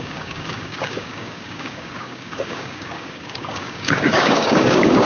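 A person jumps onto a surfboard floating in a swimming pool: a sharp slap on landing about four seconds in, then a loud splash of water lasting about a second and a half.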